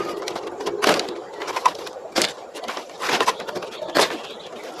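Sharp knocks of wood striking wood, four of them at uneven gaps of one to two seconds, with rustling of dry branches between.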